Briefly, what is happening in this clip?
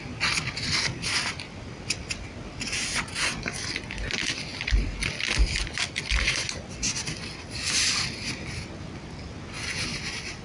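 Paper-backed medicated pain plasters being handled and shuffled by hand, rustling and crinkling in a series of short bursts.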